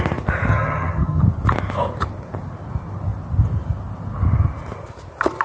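Handling noise from a phone held close to the body: a sharp click at the start, then low, irregular rumbling thumps and a few faint clicks.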